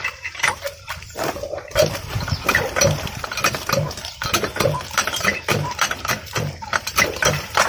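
Small diesel water-pump engine being turned over by hand crank: a regular low knock about twice a second, with sharp metallic clicks from the crank and engine.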